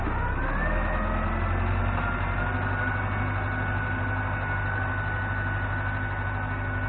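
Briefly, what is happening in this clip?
Tractor diesel engine pulling a plough.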